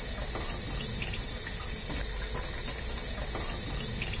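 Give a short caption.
Thin stream of water running steadily from a Licca-chan toy kitchen's miniature faucet into its small plastic sink: an even high hiss.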